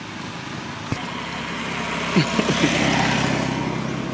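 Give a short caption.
A road vehicle passing by.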